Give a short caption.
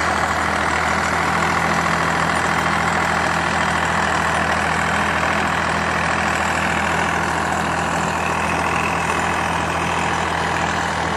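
Deutz-Fahr Agromaxx 50 hp tractor's 3000 cc diesel engine running steadily under load while driving a rotavator, at a constant engine speed.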